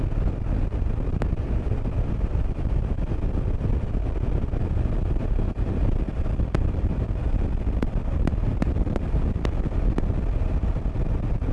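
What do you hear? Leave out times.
BMW R1200RT motorcycle on the move at a steady pace: its flat-twin boxer engine under a constant rush of wind and road noise.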